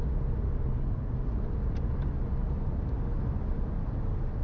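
Steady engine and tyre drone heard from inside the cab of a moving truck on a paved road, with a faint steady hum and a couple of faint ticks about one and a half seconds in.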